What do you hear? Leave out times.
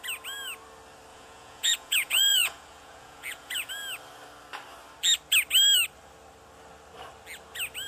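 Great kiskadee (bem-te-vi) calling loudly.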